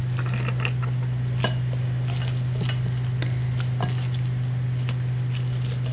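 Soft wet squishing and scattered faint ticks of oil-coated sun-dried tomatoes being pressed down by hand into a glass jar, over a steady low hum.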